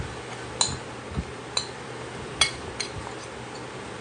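Metal spoon clinking against a plate about four times as flour is scraped off it into a bowl.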